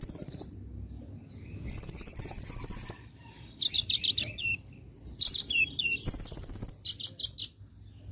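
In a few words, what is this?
sunbird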